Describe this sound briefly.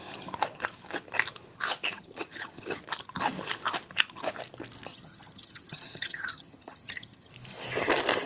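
Close-miked chewing and wet mouth sounds of a person eating rice and dal by hand, with small smacks and squelches throughout and the fingers squishing rice in the plate.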